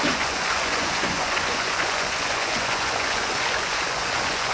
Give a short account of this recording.
Fontanna Museum Techniki w Palac Kultury i Nauki, Warszawa